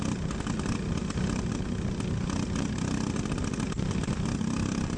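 Briggs & Stratton LO206 single-cylinder four-stroke kart engine running on track, heard from on board the kart. This is the engine with the stumble that sets in on track and makes it die.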